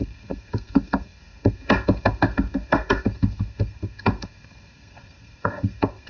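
Memento ink pad tapped quickly and repeatedly onto a clear photopolymer stamp mounted on an acrylic block, inking the stamp: rapid plastic knocks, about six a second, in a long run, a brief pause, then a shorter run near the end.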